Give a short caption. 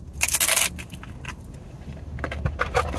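Eating and food-handling sounds.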